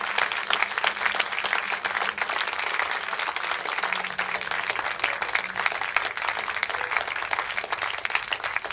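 Audience applauding steadily as a mass of quick claps, tapering slightly near the end.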